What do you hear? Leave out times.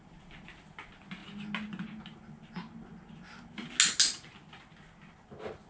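Light scattered ticks and taps as a small Pomeranian works at a wooden tissue box with its nose and paws on a foam mat.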